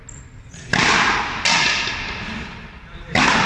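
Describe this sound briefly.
Frontenis rally.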